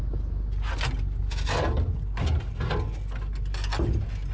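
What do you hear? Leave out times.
Scrap metal and wooden furniture being shifted around in a pickup truck bed.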